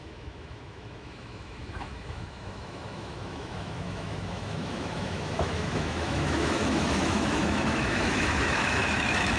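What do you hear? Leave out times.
Two-car KiHa 40 diesel railcar train pulling into a station.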